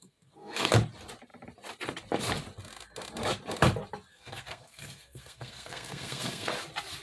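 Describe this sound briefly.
Cardboard shipping box being cut and pulled open: irregular scraping, rustling and tearing of cardboard and packing.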